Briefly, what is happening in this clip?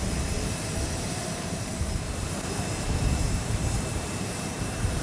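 Steady airfield aircraft noise with a faint high whine, mixed with wind rumbling unevenly on the microphone.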